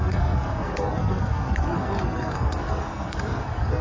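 Outdoor ambience of people talking faintly over a steady low rumble, with a few sharp clicks scattered through.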